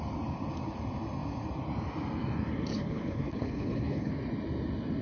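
Pink noise played through a speaker driven by a 4-channel car audio power amplifier under test: a steady, loud hiss-rumble with most of its weight in the low end.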